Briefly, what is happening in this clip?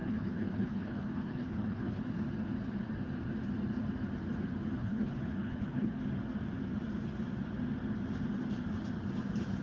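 JR Central 313 series electric train running along the line, heard from inside the front of the train: a steady rumble of wheels on rail with a constant low hum.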